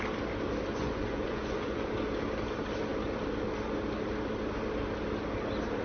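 Electric fan running, a steady hum with a few constant tones.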